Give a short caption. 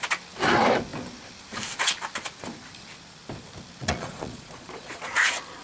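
Handling of a metal sand-casting molding flask: scattered sharp clicks and knocks as the flask parts are moved and the cope is set onto the drag.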